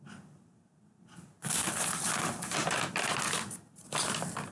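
Computer keyboard being typed on: a rapid, loud run of key clicks starting about one and a half seconds in, a brief pause, then a short last flurry near the end.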